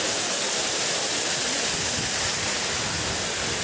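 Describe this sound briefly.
Steady rushing of a small rocky stream spilling over rocks in shallow cascades.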